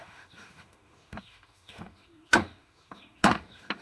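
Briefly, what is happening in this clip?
Cleaver chopping raw chicken on a wooden chopping block.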